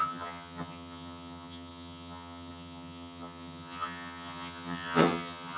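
Water poured faintly from a stainless steel kettle into a shallow clear plastic tray, over a low steady hum, with a few light knocks, the sharpest about five seconds in.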